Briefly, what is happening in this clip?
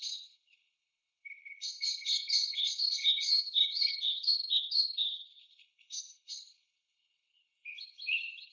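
Songbirds singing: runs of short, quickly repeated high chirps and trills, phrase after phrase, broken by a few brief silences.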